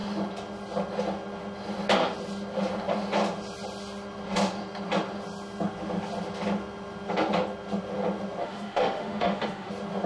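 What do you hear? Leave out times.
Sewer inspection camera's push cable being fed down a sewer pipe.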